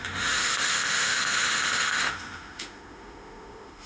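Vaporesso Armour Pro box mod firing an OBS Engine rebuildable tank at 65 watts with a 0.10-ohm coil during a long draw. Air hisses through the atomizer and the coil sizzles with small crackles for about two seconds. A single click follows.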